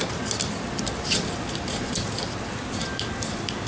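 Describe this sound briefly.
Small screwdriver turning screws into an aluminium motor bracket: irregular light metallic clicks and taps from the screwdriver, screws and bracket, over steady low background noise.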